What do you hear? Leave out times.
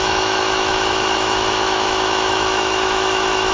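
Ryobi 18V cordless tyre inflator running steadily, its electric motor and pump giving a constant, even hum as it pumps up a truck tyre.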